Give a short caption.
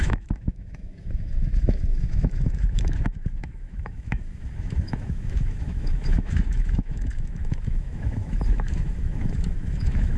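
Mountain bike riding fast downhill on a dirt trail, heard from a camera on the rider: a steady low rumble of tyres and wind on the microphone, with constant rattling and clicking from the bike over the bumps.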